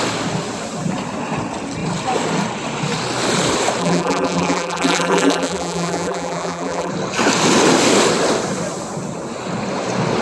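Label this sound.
waves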